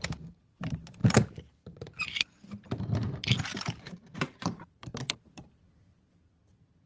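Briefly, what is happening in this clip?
The metal latch and lock of an aluminium-trimmed case worked by hand: a run of sharp metallic clicks and rattles.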